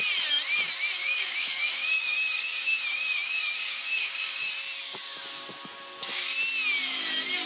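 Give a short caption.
Handheld electric angle grinder run against the wood of a turned ebony vase, a high whine that wavers up and down as it is pressed into the surface, over a steady hiss of abrasion.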